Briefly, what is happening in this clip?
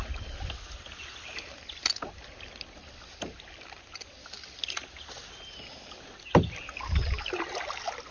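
Kayak being paddled on a lake: paddle blades dipping and splashing in the water at an uneven pace, with occasional sharper knocks and drips.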